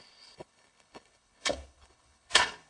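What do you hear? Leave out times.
Thin flexible steel build sheets handled on a 3D printer's magnetic bed. A brief scraping rustle as a sheet is slid off.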